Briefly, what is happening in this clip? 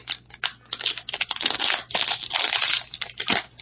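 Foil trading-card pack being crinkled and torn open by hand: a run of irregular crackles and rips.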